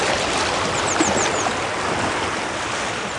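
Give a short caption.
Steady rushing noise of water, with two quick runs of high, falling chirps.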